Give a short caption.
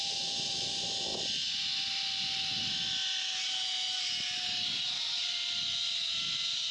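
Zip-line trolley pulleys running along the steel cable at speed.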